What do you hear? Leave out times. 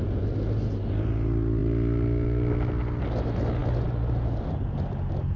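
Motor scooter engine running at a steady cruise, a low even drone.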